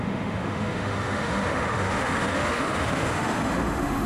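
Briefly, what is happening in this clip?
Road traffic with a Fiat Ducato ambulance driving past close by.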